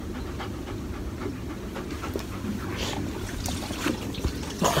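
A shaggy dog panting close to the microphone, with scattered scuffs and rubbing as its fur and body press against the phone.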